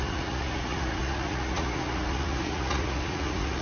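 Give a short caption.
Ram TRX's supercharged V8 idling with a steady low hum as the truck creeps slowly down a rock ledge, with a few faint clicks.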